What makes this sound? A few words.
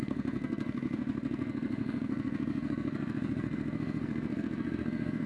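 motorcycle engine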